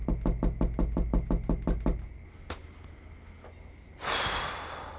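A fast, even run of sharp knocks, about six a second for nearly three seconds, over a low hum. One more knock follows, then a short rush of hiss near the end.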